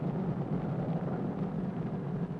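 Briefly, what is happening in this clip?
Steady drone of the Boeing B-29 Superfortress's four radial piston engines in flight.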